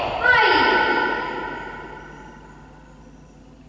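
A woman's voice through a handheld microphone: a drawn-out word whose pitch falls, trailing away over about two seconds into quiet room tone.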